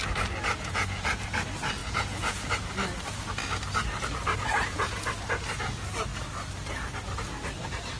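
Golden retriever panting in quick, even breaths, several a second, stopping suddenly near the end.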